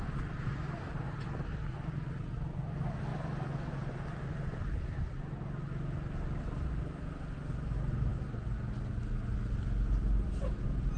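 City street traffic noise: a steady low rumble of road traffic.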